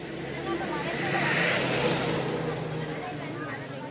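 A motor vehicle passing close by: its noise swells to a peak about halfway through and fades, over the chatter of a crowd.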